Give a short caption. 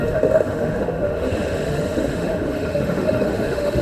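Underwater noise heard through a dive camera's waterproof housing.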